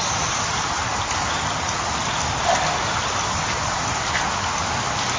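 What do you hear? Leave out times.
Small backyard water fountain splashing: a steady patter of falling water drops, with faint ticks scattered through it.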